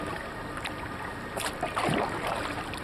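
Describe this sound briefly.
Kayak paddles dipping and pulling through water: irregular splashes, with drips coming off the blades.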